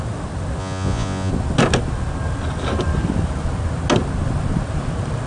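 A screwdriver working the screws of a throttle position sensor on a metal throttle body: a few sharp metal clicks, a close pair about two seconds in, a fainter one near three seconds and another about four seconds in, over a steady low rumble.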